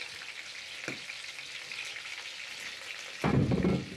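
Browned chicken pieces sizzling in a pan on the stove, a steady crackling hiss. A brief loud thump comes near the end.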